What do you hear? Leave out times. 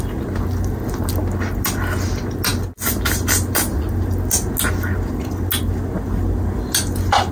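Close-up eating sounds: a person chewing tandoori chicken taken by hand, with soft wet chewing and sharp mouth clicks and smacks at irregular intervals over a steady low hum.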